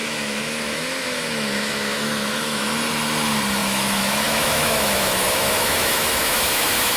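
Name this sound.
tractor engine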